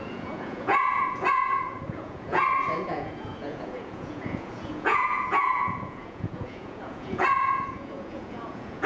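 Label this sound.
dog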